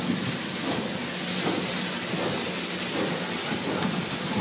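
Santa Fe 3751, a 4-8-4 steam locomotive, hissing steam steadily at close range.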